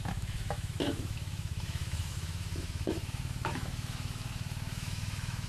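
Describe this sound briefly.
Sliced chicken stir-frying in a large aluminium wok.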